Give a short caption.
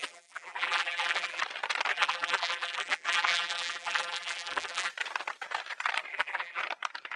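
Bicycle riding along a road, heard from a camera mounted on the bike: a dense rattling, crackling noise of tyres on tarmac and the shaking mount, mixed with wind.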